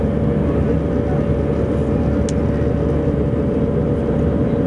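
Cabin noise of an Airbus A319 airliner in flight: steady jet engine and airflow noise with a constant hum tone running through it. There is one faint tick about two seconds in.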